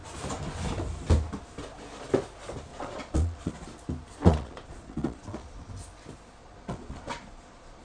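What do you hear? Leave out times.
Unpacking noise: cardboard box and pulp packing rustling and scraping as a plastic Kärcher pressure washer and its hose are lifted out, with irregular knocks and bumps.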